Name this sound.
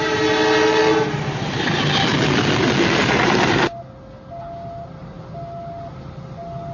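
train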